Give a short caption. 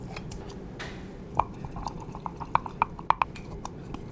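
A spoon clinking and scraping against a glass jar while stirring thick overnight-oat mixture.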